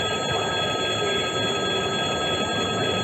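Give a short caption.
Railway level crossing's electric warning bell ringing continuously over a steady background haze, while the crossing is closed and a train is due.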